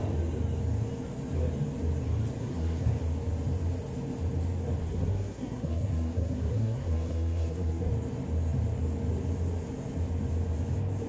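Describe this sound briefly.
Hand wet sanding on a 1974 Chevy C10's hood, heard as an uneven low rumble of strokes that comes and goes, over a steady hum.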